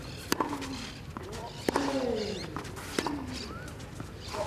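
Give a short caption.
A tennis rally on clay.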